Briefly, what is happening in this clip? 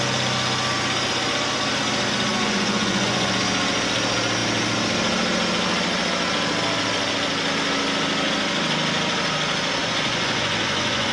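1983 Caterpillar 3408 direct-injected mechanical V8 diesel, fitted with performance injectors, pump and turbo, running a pull on a chassis dyno under climbing load.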